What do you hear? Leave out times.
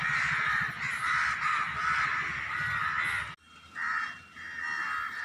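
A dense, continuous chorus of many bird calls.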